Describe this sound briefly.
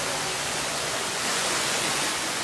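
Steady rush of garden waterfalls cascading over rocks into pools.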